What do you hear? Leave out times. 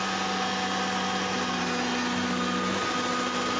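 Hoover Concept One upright vacuum cleaner running on speed setting three while it picks up spilled loose tobacco from a rug.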